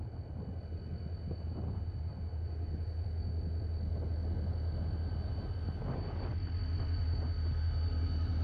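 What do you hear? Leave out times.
Class 333 diesel locomotive hauling a towed train.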